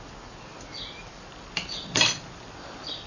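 Metal knitting needles clicking against each other as the last stitch is bound off: a few faint ticks and one sharp, ringing clink about halfway through.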